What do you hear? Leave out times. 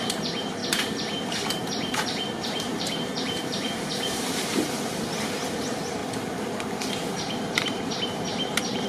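Outdoor woodland ambience.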